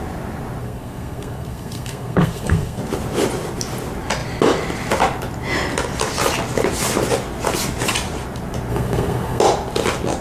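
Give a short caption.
Handling of embroidery floss and plastic storage bins: scattered plastic clicks and knocks.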